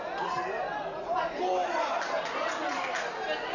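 People at a football match talking and calling out over one another in a steady chatter, with a few short sharp knocks between the voices.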